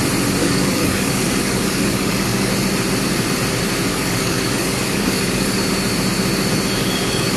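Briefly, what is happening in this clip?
Zoomlion ZR185 piling rig's diesel engine running at a steady speed, a constant drone that does not change.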